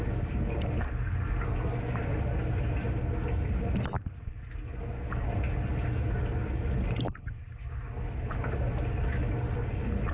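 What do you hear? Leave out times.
Kenmore 587.14132102 dishwasher in its wash phase, heard from inside the tub. The circulation pump runs steadily under a rush of water sprayed from the bottom wash arm onto the dishes and racks.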